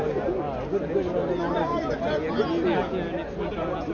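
Several men talking at once in a small outdoor crowd, their overlapping voices blurring so that no single speaker stands out.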